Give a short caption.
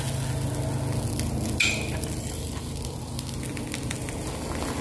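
Molten aluminium pouring from a steel crucible into a steel muffin tin, sizzling and crackling as it hits the pan.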